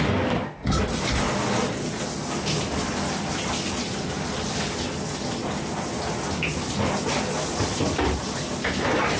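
Handheld shower sprayer running, water spraying onto a dog's wet coat and splashing in a bathtub. A few knocks come just as it starts.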